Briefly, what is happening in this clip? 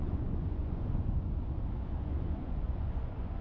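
A car driving: steady low rumble of road and engine noise.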